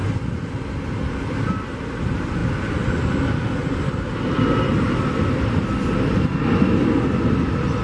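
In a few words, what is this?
reversing alarm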